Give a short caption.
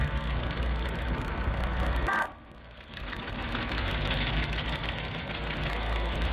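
Cars driving slowly past with engines running and a steady low rumble.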